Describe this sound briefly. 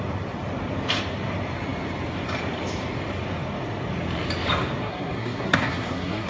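Heavy diesel construction machinery running steadily.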